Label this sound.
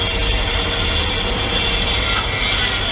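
machine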